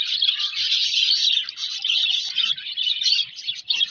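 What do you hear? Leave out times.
Many small birds chirping continuously, their calls overlapping into a dense chatter, with scattered lower calls mixed in. A few faint knocks come from a knife dicing a root vegetable on concrete.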